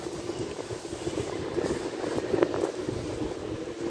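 A steady, engine-like mechanical hum in the open air, with a single short tick about two and a half seconds in.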